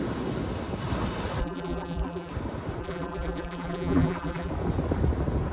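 Ocean surf breaking and washing against a coastal rock platform, with wind buffeting the microphone; the loudest surge of low rumble comes a little after three and a half seconds in.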